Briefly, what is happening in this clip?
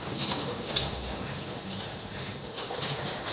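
Sabudana vadas deep-frying in hot oil in a steel kadhai: steady sizzling and bubbling dotted with crackles. There are several brief louder hisses as more vadas are slipped into the oil.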